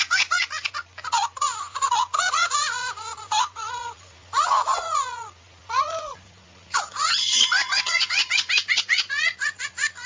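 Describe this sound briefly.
High-pitched child laughter, giggling in many quick bursts.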